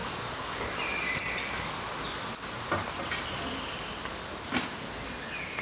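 Outdoor garden ambience: a steady background hiss with a few short bird chirps about half a second in and again near the end, and two faint clicks.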